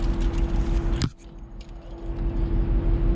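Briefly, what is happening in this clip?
Steady drone of a ship's machinery with a constant hum and a regular low pulsing, over which metal rope-access hardware (carabiners and descenders on a harness) clinks and jangles with the wearer's movements.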